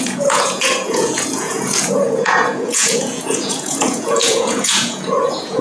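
Wet chewing and lip-smacking of people eating grilled tuna with their hands, with short sharp smacks and clicks scattered throughout; the loudest smack comes a little under two and a half seconds in.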